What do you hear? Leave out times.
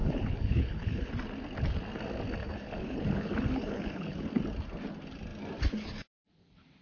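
Mountain bike, an Orbea Occam AM, riding fast down a dirt singletrack: tyre rumble on the trail with rattles and clicks from the bike, under wind buffeting on the microphone.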